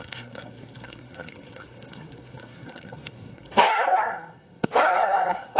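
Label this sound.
dog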